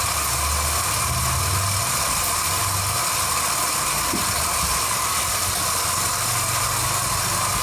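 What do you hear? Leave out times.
Toy track set running.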